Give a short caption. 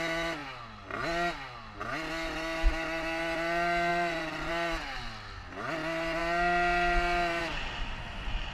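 Dirt bike engine under way, heard close from on the bike, its pitch climbing and dropping again and again as the throttle opens and shuts.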